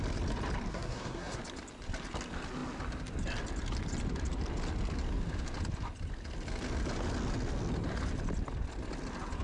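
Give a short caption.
Wind rushing over the microphone, with tyre and trail noise from a mountain bike riding downhill.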